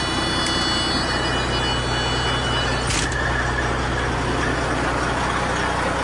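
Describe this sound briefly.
Semi truck's diesel engine idling steadily, just started and warming up and building air pressure.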